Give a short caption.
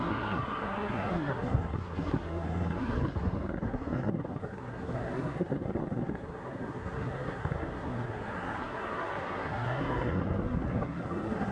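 Wind rushing over the microphone of a foam RC plane in flight, with the whine of its motor and propeller coming through in places.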